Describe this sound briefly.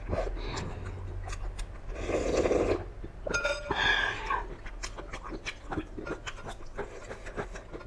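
Slurping noodles and sipping spicy broth from a ladle, in several short slurps, with wet chewing and lip smacks in between.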